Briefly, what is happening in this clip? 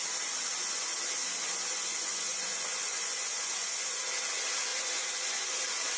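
Sawmill band saw running and ripping long thin wooden planks: a loud, steady, high hiss with a constant thin whine.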